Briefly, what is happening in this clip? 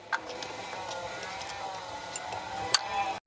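Kitchen knife striking a bamboo cutting board.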